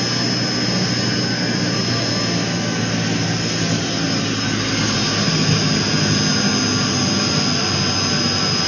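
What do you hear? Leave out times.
Ginhong ZX-11 inline high shear mixer, a rotor-stator emulsifying pump driven by an electric motor, running steadily: an even mechanical noise with a constant high whine.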